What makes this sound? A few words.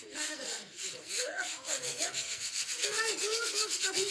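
grain rubbing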